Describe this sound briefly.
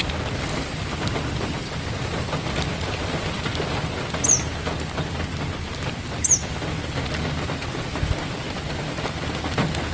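Steady rain patter, with a few short, high bird chirps dotted through it.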